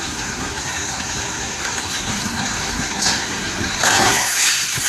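Perforated steel ladle stirring thick chicken gravy in a stainless steel kadai, over a faint sizzle of the gravy cooking. A light tap about three seconds in, then a louder scrape of the ladle against the pan about a second later.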